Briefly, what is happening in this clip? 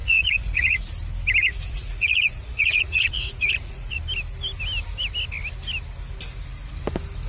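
Small birds chirping in quick runs of short high notes, in bursts with gaps between them.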